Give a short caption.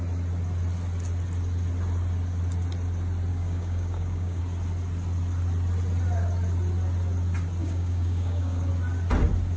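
A steady low mechanical hum.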